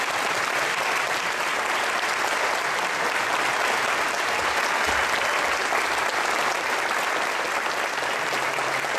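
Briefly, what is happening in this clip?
A large audience applauding steadily.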